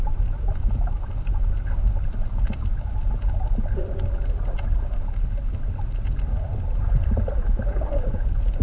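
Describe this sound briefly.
Underwater water noise picked up by a submerged camera: a steady low rumble with many small clicks scattered through it.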